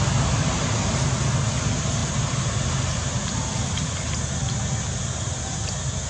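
Steady outdoor background noise, an even rushing hiss with no clear rhythm, and a few faint clicks about four seconds in.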